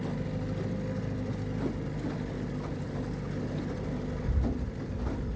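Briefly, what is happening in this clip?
1981 Johnson Seahorse 15 hp two-stroke outboard motor running in forward gear, pushing the boat along.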